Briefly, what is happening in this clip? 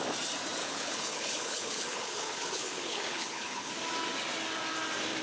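A diesel-hauled freight train passing.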